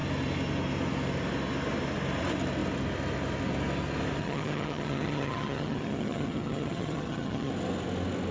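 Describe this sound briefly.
Diesel engines of Kubota rice combine harvesters running steadily while cutting rice.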